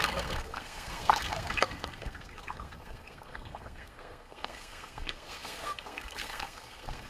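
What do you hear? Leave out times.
Double-bladed paddle dipping and splashing in the water as a packraft is paddled.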